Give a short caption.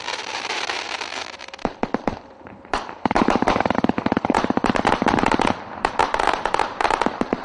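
Dominator 192 Proof 500-gram firework cake firing. It goes off in several waves: stretches of steady hiss from rapid shots give way to dense crackling and many sharp cracks from the bursting stars.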